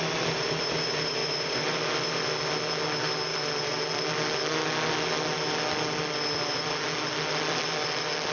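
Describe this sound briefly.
Electric motors and propellers of a multirotor octocopter heard from on board: a steady whine and buzz of several tones over propeller wash.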